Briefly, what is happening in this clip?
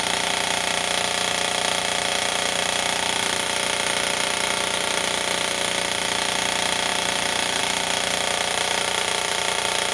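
Airsoft electric gun (G&G ARP 556) firing continuously on full auto, its motor and gearbox cycling without a break, steady in pitch and level.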